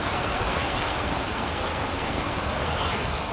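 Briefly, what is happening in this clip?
Small rocky forest stream running, a steady even rush of water.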